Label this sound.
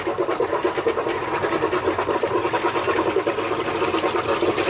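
chain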